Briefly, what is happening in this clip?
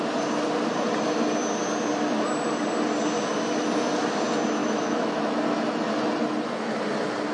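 Diesel engines of a Vogele asphalt paver and an Ashok Leyland tipper truck running together as the truck unloads into the paver.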